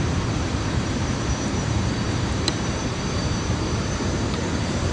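Steady rushing noise of a river's rapids, even and unbroken, with one faint click about halfway through.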